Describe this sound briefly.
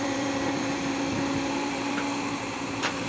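Hyundai 140 crawler excavator working, its diesel engine and hydraulics running with a steady hum. A few times the sound turns rougher as loads of sand and rock drop into the tipper truck's steel body.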